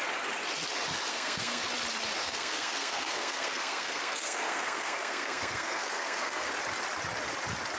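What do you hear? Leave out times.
Steady rain falling on a field and a thatched roof, an even hiss throughout.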